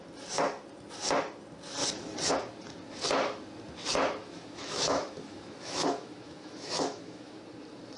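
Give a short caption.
Masahiro chef's knife slicing raw peeled ginger root on a plastic cutting board.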